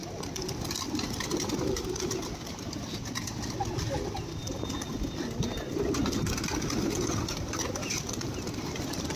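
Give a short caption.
A flock of domestic pigeons cooing steadily, with scattered wing flaps and clatters as birds take off and land around the loft.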